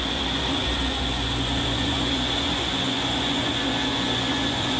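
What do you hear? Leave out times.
Ford Focus RS's turbocharged 2.3-litre four-cylinder, with a Mountune tune and aftermarket exhaust, running on a chassis dyno.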